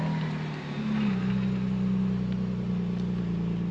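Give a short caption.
A car engine running.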